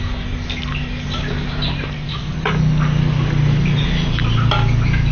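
Banana being sliced with a knife over a pot of thin batter, the pieces dropping in: a few faint ticks and small plops over quiet room tone with a low hum.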